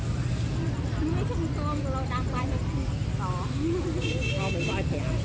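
Busy street-market ambience: a steady low rumble of motorbike traffic with voices of people talking nearby. A short high-pitched sound about four seconds in.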